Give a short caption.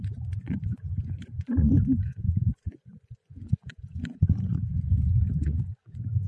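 Muffled underwater sound picked up by a camera filming while snorkelling: irregular low rumbling and sloshing of water moving around the camera, with scattered small clicks.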